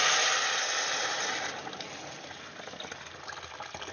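Water poured from a kettle into a pot of frying vegetables: a loud rush as it hits the hot pan, easing after about two seconds into a quieter steady pour.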